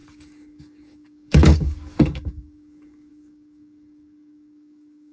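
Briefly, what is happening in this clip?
Handheld hydraulic lug crimper being worked on a 6-gauge copper cable lug.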